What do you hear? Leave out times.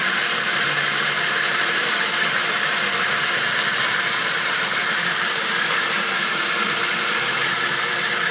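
Three repurposed cordless drill motors running together on a homemade lapidary sphere grinder, turning their chucks and cups. The result is a steady mechanical whir of several motors at once, with a constant whine.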